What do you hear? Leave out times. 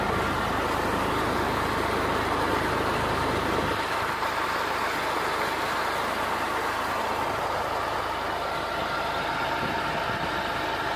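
Tractor diesel engine running steadily, driving a water pump through its PTO shaft and belt pulleys, with a faint steady whine over the engine noise.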